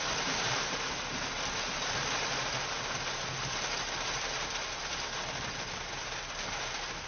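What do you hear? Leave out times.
Heavy rain pounding on a moving car and its windshield, with tyre spray hissing off a flooded road.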